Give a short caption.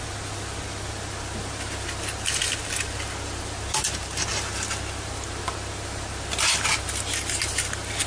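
Small plastic N-gauge 205 series model train cars being handled: scattered light clicks and taps as they are picked up, turned and swapped.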